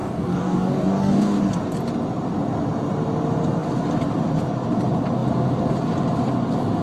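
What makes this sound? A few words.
car engine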